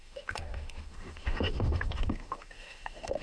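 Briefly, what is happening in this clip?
Child jumping into a swimming pool.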